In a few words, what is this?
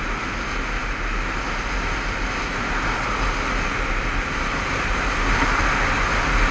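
motorcycle wind noise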